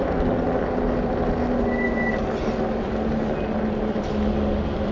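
Steady rolling and wind noise of a bicycle riding along a paved path, with a low steady hum underneath. A brief high tone sounds about two seconds in.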